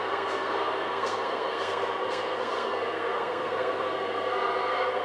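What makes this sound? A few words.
model locomotive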